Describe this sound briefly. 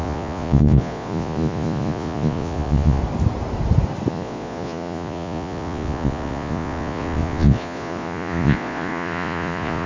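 Outdoor background with wind on the microphone and a few scattered knocks.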